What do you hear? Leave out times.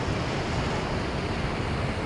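Sea surf breaking and washing over rocks.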